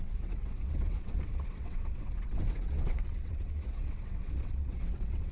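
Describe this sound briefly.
Car driving along a forest road: a steady low rumble of engine, tyres and wind noise.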